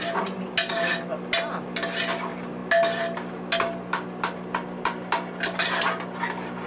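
A spoon stirring cooked taro leaves in a metal pressure cooker pot, scraping and clinking against the pot's side about twice a second, some clinks ringing briefly. A steady low hum runs underneath.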